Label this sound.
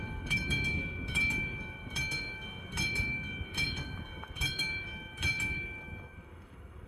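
crossing bell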